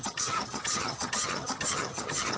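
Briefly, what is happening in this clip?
Old black 20 hp single-cylinder desi diesel engine with a large flywheel, just started.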